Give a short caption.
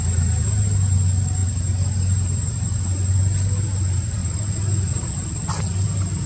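Outdoor ambience.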